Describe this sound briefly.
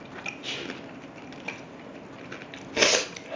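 A person eating tteokbokki: small clicks of a utensil against the dish.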